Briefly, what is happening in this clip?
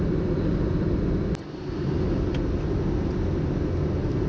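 Steady, loud low rumble of engine and airflow noise inside the cabin of an Airbus A320-214 with CFM56 turbofans, in flight on the descent.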